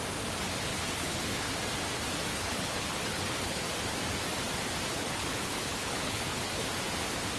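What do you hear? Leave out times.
Large mountain waterfall: a steady, unbroken rush of falling water.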